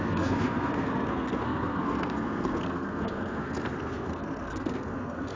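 Steady road-traffic noise from a freeway, slowly fading, with faint scattered clicks over it.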